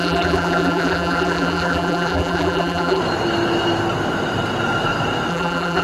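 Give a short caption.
Hi-rail GM crew-cab pickup running along the rails, its steel guide wheels squealing steadily on the track. The sound slowly fades as the truck moves away.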